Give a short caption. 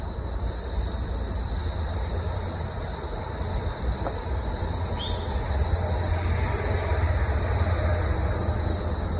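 Evening insect chorus, a steady high-pitched drone, over a faint low rumble.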